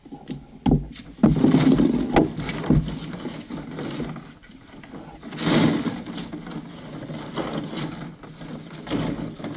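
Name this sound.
ball pit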